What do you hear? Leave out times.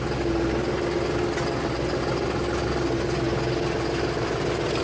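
John Deere tractor's diesel engine running steadily.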